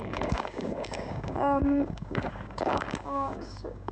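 A phone being handled close to its microphone: rubbing and rustling with three sharp knocks, about half a second, about two seconds and about three seconds in. A child makes two short vocal sounds, around the second knock and just after the third.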